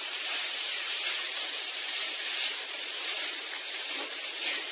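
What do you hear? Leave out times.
Fried rice sizzling steadily in a wok while a metal spatula scrapes and clinks against the pan as it is stirred.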